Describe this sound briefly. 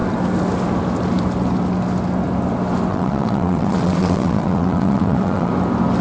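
A large ship's whistle sounding one long, steady low blast, over wind noise on the microphone and the wash of the sea.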